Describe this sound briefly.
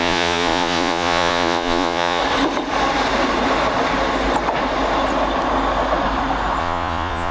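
Class 319 electric multiple unit running through at speed without stopping: a steady rush of wheel and traction noise with a few sharp clicks as the wheels cross rail joints.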